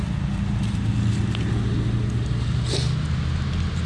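A steady low rumble, with a faint click about one and a half seconds in and a brief higher sound near the end.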